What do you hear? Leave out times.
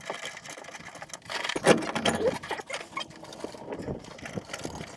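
Scattered clicks, taps and rustles of hands working on the metal fittings and fuel lines of an aftermarket FASS fuel pump mounted under a truck's frame.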